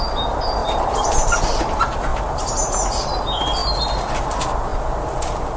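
Small garden birds calling: short, high chirps and twitters come in scattered clusters, over a steady low background rumble.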